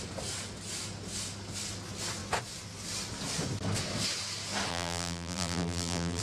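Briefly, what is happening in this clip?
VT82 vertical packaging machine with its multihead weigher running.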